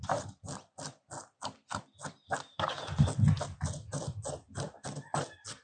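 Toothed metal fish scaler scraping the scales off a yellow-eyed kole, a small surgeonfish, in quick repeated strokes of about four to five a second, with a brief denser patch of scraping a little after the midpoint.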